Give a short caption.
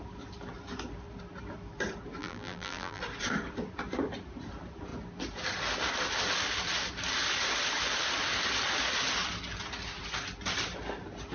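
Cardboard shipping box being torn open by hand: scattered taps and crinkles of cardboard.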